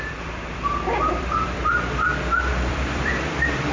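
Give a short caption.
Puppies whining and squealing as they wrestle.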